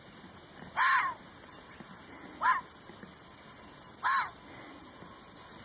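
Red fox barking three times: short, sharp barks roughly a second and a half apart, the middle one briefest.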